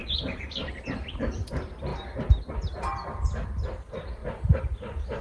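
Wild birds singing and chirping, with a brief trill about two and a half seconds in, over a steady low rumble with occasional low thumps.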